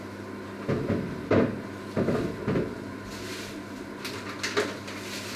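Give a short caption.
Kitchen knocks and clatter, like cupboard doors and pots being handled.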